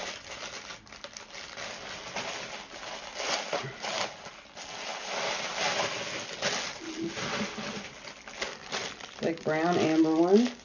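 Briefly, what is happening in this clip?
Clear plastic packaging bags crinkling and rustling as a four-pack of bead necklaces is handled and opened, in a dense, irregular crackle that keeps going throughout.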